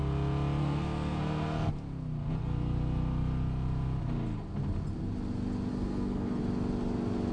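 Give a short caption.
1973 Corvette V8 with 3-inch dual straight pipes, heard from inside the cabin.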